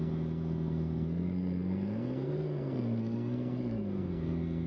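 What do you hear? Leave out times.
Twin-turbo V8 engines of McLaren supercars, one after another, running at a steady low pitch and blipped in short revs that rise and fall.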